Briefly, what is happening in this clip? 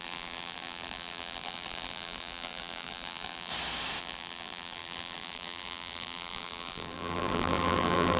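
Gravity-feed spray gun hissing steadily as it sprays activator over the hydrographic film floating on the dip tank, which dissolves the film into liquid ink.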